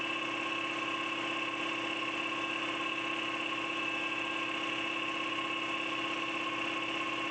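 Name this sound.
air compressor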